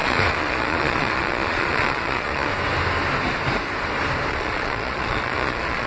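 Steady rushing wheel-on-rail and running noise heard inside a Kawasaki R160B subway car as it travels through the tunnel. A little quieter in the second half.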